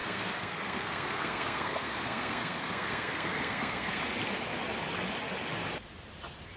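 Stream water rushing over rocks, a loud steady rush that drops off suddenly about six seconds in, leaving a quieter, more distant water sound.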